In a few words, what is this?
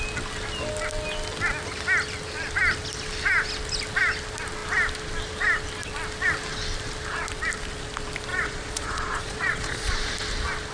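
bird call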